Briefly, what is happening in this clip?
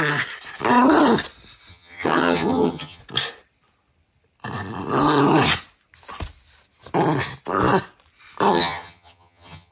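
Small dog play-growling in repeated short bouts while mouthing at a person's hand.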